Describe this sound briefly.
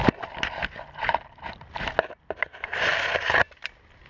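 A climber pushing through leafy tree branches.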